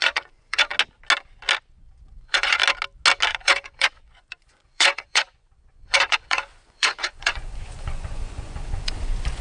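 Deer antlers rattled together in about five short bouts of sharp clacking, stopping about seven seconds in: a rut call that imitates two bucks fighting, to draw in a buck.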